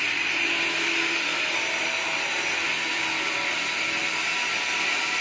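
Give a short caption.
Log sliding table circular saw running steadily, sawing through a log as it is pushed along the carriage past the blade.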